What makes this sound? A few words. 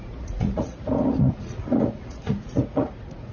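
knitting needles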